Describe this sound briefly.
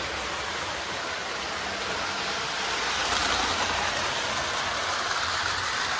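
Lionel O-gauge toy trains rolling on the track, a steady rushing rumble of wheels and motors that swells and fades several times as the trains pass close by.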